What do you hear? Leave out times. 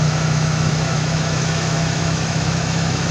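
Small motorcycle engine running steadily while riding.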